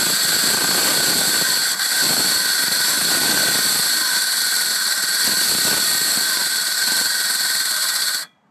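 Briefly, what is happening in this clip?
Ryobi ONE+ 18-volt cordless circular saw cutting lengthwise through a door, running loud and steady with a high whine, fed with only a light push because its battery is getting weak and its blade is a bit dull.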